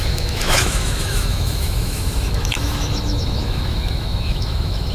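Outdoor ambience of a steady, high-pitched insect drone over a low rumble, with a brief falling swish about a second in and a single sharp click near the middle.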